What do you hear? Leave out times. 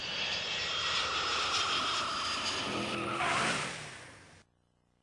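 Car engine revving, rising in pitch.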